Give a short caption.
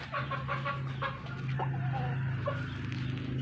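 Game-fowl chickens clucking in many short, broken calls, with a few sharp clicks. A steady low hum runs underneath.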